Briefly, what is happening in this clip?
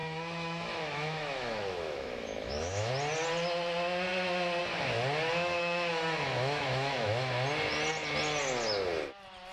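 Water in a small stream trickling softly.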